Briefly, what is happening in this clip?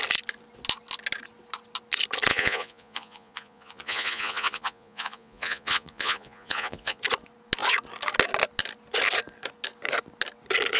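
Glass and plastic skincare jars and tubes clattering and clicking against each other and scraping along a drawer bottom as they are lifted out by the handful, in a busy run of knocks with short scraping stretches.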